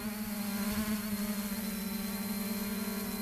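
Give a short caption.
Multirotor drone's propellers humming steadily.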